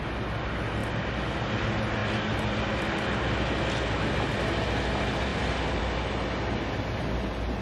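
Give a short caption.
A Taiwan Railway freight train headed by three diesel locomotives passing.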